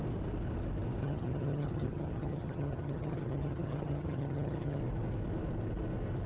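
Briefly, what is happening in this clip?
Jet airliner's turbofan engines heard from inside the cabin. They hold a steady whine of several tones.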